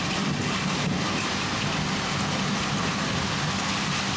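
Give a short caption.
Heavy rain pouring steadily during a thunderstorm.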